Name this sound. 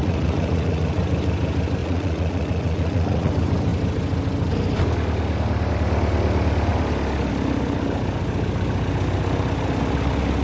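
airboat engine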